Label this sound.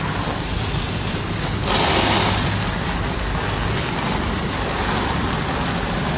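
falling water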